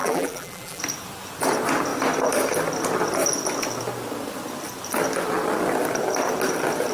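Plastic ball rolling around the circular track of a cat's track-ball toy in three runs of a second or two, with light clicks and taps as a cat's paw bats it along.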